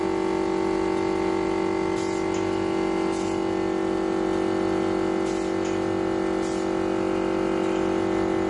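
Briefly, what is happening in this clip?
Automatic aluminium-cap crimping machine running.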